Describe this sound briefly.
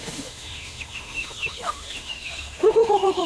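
Hens and roosters clucking as they crowd around feed.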